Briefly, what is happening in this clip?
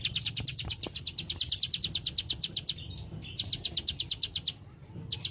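Plain prinia (prenjak sawah) giving its dry 'klik-klik' clicking call.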